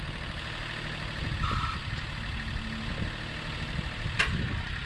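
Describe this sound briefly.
International Harvester 234 compact diesel tractor's engine running steadily at a distance as it works with its front loader, with a few brief clicks.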